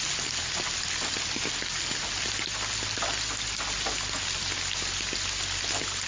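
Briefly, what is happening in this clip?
Steady rainfall: an even hiss with many separate drops ticking close by.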